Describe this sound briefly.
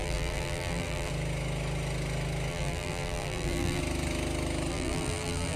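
A motor or engine running steadily with a low hum, its pitch shifting a few times.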